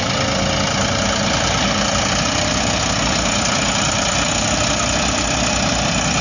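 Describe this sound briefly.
John Deere 5405 tractor's three-cylinder common-rail diesel engine running steadily under load while pulling a cultivator through wet soil.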